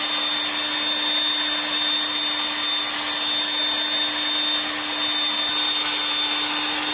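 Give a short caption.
An electric drill running at a steady speed, spinning a hone in the cylinder liners of a Massey Ferguson 165 tractor engine to hone out the bores.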